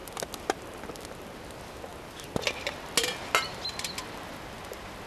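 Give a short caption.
Irregular short, sharp clicks and taps of small objects being handled, over a steady background hiss.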